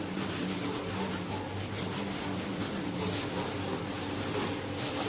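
Plastic bag rustling and crinkling on and off as hands work chicken pieces into a masala marinade inside it.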